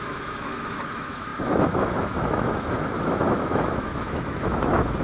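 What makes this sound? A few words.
vehicle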